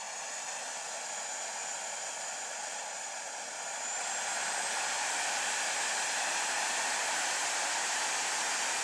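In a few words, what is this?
jet engine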